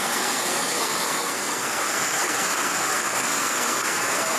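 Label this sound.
running water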